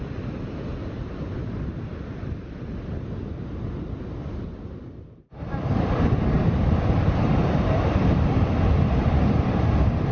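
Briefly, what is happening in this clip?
Sea waves washing onto a sandy beach, a steady rush of surf with wind on the microphone.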